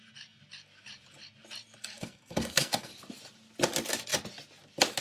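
Boston Terrier attacking cardboard: light rustles and ticks of cardboard, then three loud bouts of tearing and crunching cardboard mixed with the dog's growls, about two seconds in, about four seconds in, and near the end.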